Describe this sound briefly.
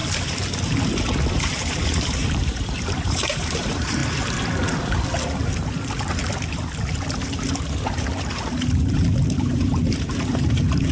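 Sea water lapping and trickling at the shoreline, a steady watery wash with small splashes.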